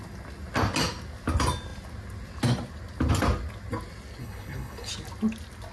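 Metal cookware knocking and clattering on a gas stovetop, several sharp knocks between about a half and three and a half seconds in, then water trickling from a steel kettle into a pan.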